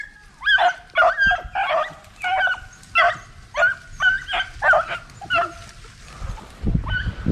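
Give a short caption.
Hunting hounds barking and yelping in a rapid, near-continuous string of short calls.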